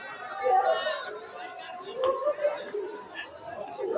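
Speech: voices talking in Bengali, with background chatter and one sharp click a little over two seconds in.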